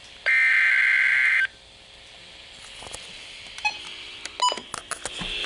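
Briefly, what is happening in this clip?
A Midland weather radio's speaker playing a NOAA Weather Radio emergency alert.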